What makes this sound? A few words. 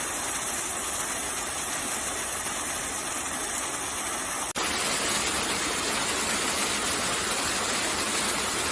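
waterfall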